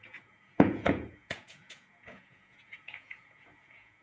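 Two heavy thumps about a second in, then a few sharp knocks, from dough and a wooden rolling pin being handled on a kitchen counter.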